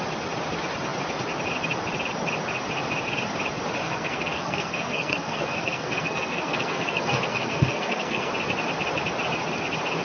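Night insects chirping in a fast, even pulse that starts about one and a half seconds in, over a steady hiss of water as a person moves about in it; a single low thump a little past the middle.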